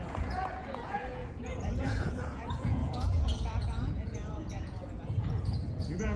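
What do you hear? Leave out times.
Basketball dribbling and bouncing on a hardwood gym floor, ringing in a large hall, under constant background chatter and calls from players and spectators.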